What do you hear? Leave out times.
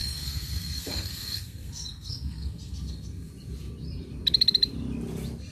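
Scaly-breasted bulbul calling.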